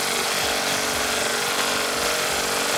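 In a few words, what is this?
impact wrench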